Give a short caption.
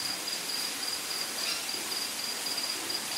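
Summer outdoor ambience: an insect chirping in a steady, rapid high-pitched pulse over a faint hiss.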